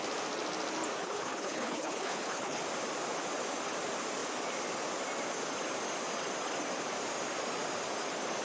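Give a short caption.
Forest stream rushing over rocks in a small rapid, a steady, even roar of water.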